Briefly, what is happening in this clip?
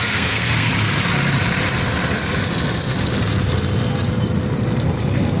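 Egg batter deep-frying in a wok of hot oil.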